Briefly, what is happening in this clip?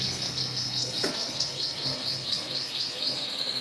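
White-rumped shama singing after its bath.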